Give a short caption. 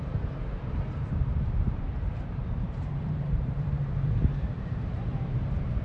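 Busy city street ambience: car traffic passing and pedestrians' voices.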